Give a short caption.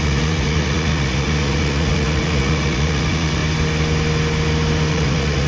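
1961 Piper Colt's 108 hp Lycoming four-cylinder engine and propeller in cruise flight, heard from inside the fabric-covered cabin as a steady drone.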